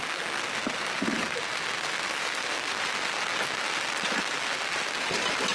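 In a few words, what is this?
rain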